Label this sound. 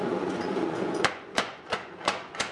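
hammer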